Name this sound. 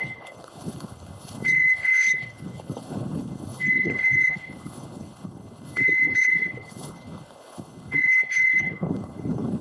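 beeper collar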